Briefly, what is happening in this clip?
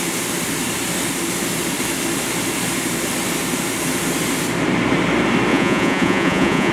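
Neoplan AN440LF electric trolleybus running steadily through the busway tunnel and pulling up to the stop.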